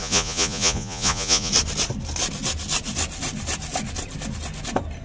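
A red onion being grated on a stainless-steel grater: a rhythmic scraping at about three strokes a second, softer in the second half.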